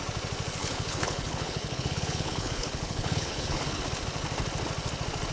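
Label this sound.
motorcycle engine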